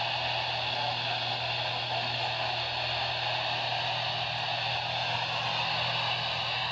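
Steady static hiss from a handheld NOAA weather radio's speaker, with a low hum underneath.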